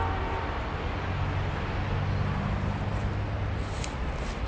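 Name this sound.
traffic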